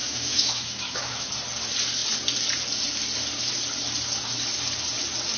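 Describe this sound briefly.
Water running into a bathtub and splashing onto a layer of sewage sludge, rinsing it toward the drain.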